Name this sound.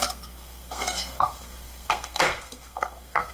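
knife chopping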